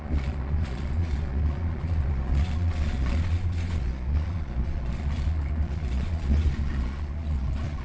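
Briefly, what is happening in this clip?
Scania DC09 five-cylinder diesel of a Scania K320UA articulated city bus, heard on board while the bus is driven. It makes a steady low drone with faint whining tones that slowly rise and fall with speed, and occasional clicks and rattles.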